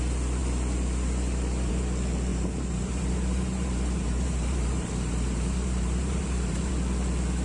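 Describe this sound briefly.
Boat engine running steadily under way: a loud, deep, even drone over a constant rushing noise.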